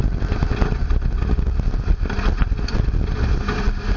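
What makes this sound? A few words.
pickup truck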